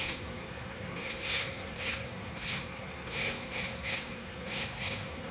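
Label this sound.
spray paint can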